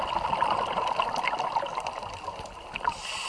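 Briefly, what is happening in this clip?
Underwater sound of a scuba diver breathing through a regulator.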